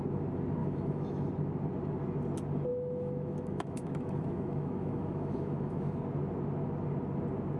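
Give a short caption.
Steady in-flight cabin noise of an Airbus A321neo: the constant drone of its Pratt & Whitney PW1100G geared turbofans and the airflow.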